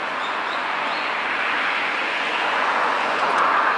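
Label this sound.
road traffic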